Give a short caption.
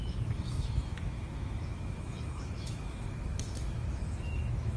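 Outdoor ambience: a steady low rumble with a few faint bird chirps scattered through it.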